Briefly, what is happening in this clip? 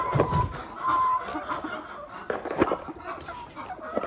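Laying hens clucking.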